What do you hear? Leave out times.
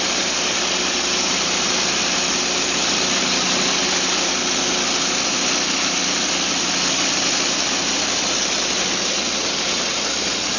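Homemade bandsaw mill's 9.5 hp snowblower engine running steadily while the band blade cuts through a poplar log.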